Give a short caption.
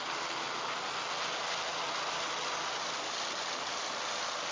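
Christy 463 PC hovercraft running at speed: its engines and ducted thrust propeller make a steady, loud drone over the hiss of spray.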